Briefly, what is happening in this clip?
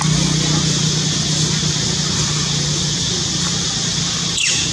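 A steady low motor hum, slowly fading.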